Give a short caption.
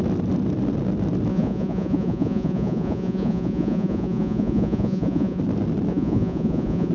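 Boeing 737 cabin noise on the ground: the jet engines and airframe make a steady rumble with a low hum, even in level throughout.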